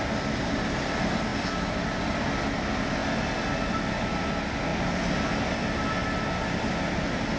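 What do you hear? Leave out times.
Log sawmill machine running and sawing a log lengthwise: a steady mechanical hum with a constant drone that does not let up.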